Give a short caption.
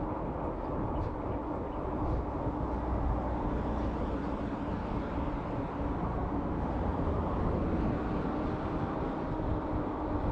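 Fiido M1 Pro fat-tyre electric bike cruising on asphalt at about 27 km/h: a steady rush of wind on the microphone and tyre rumble, with a faint steady hum from the hub motor.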